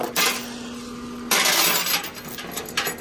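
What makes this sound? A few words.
chain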